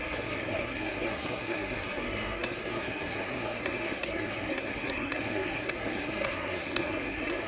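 Steady background hiss and hum, with about a dozen faint, sharp clicks from a NanoVNA antenna analyzer's jog switch as its marker is stepped down the SWR sweep toward the lowest point of the dip.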